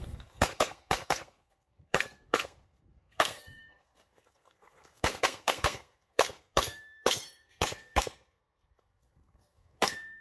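Glock 34 Gen5 9mm pistol fired in quick strings: about seventeen shots, in pairs and short runs with pauses between, the last about a second before the end. Several shots are followed by a brief ringing tone.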